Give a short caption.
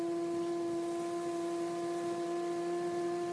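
1997 Johnson 6 HP two-stroke outboard motor running steadily at speed, a loud, even drone with a strong steady pitch.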